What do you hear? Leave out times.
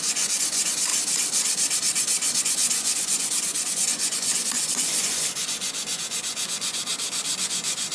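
Sandpaper on a small block rubbed back and forth by hand along a steel scissor blade in quick, even strokes.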